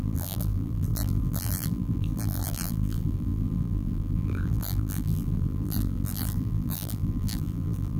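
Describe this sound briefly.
Felt-tip permanent marker writing numbers on lined notebook paper: short, scratchy strokes at irregular intervals, over a steady low hum.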